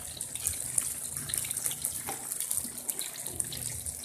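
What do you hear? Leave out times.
Flour-battered eggplant slices sizzling steadily in hot oil in a wok, with a metal spatula knocking and scraping against the wok a few times as the slices are turned.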